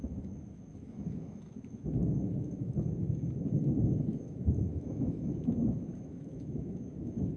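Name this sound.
thunder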